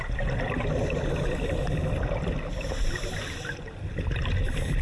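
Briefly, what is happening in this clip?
Scuba breathing heard underwater through a camera housing.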